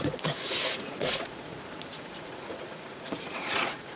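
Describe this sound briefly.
Pages of an old ring-bound book being turned by hand: paper rustling and swishing.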